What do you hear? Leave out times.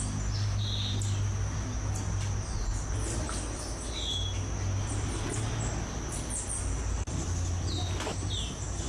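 Forest ambience: scattered short, high bird chirps, many falling in pitch, over a steady high-pitched tone and a low rumble.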